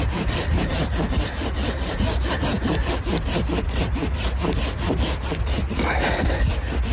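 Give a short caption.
Folding hand saw cutting through fallen pine branches, rapid back-and-forth strokes rasping through the wood, with brief breaks where the cutting stops and restarts.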